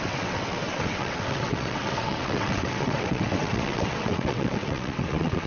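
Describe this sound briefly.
Indian Railways express train running along the track, heard from on board.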